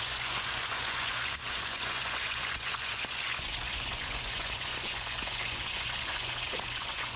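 Whole fish sizzling in hot oil in a cast-iron skillet, a steady, loud frying hiss. A few thumps come near the end.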